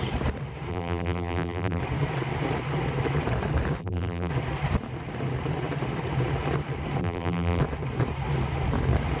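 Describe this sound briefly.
Steady wind rush on a handlebar-mounted camera's microphone, with tyre noise from a road bike riding at about 24 mph.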